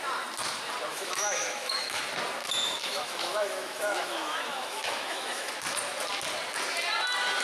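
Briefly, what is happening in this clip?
A basketball bouncing on a hardwood gym floor during play, with short high squeaks.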